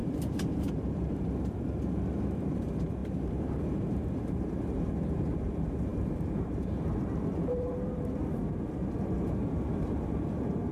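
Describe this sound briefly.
Steady engine and airflow noise inside the cabin of an Airbus A319-111 climbing out after take-off, its CFM56 turbofans running at climb power.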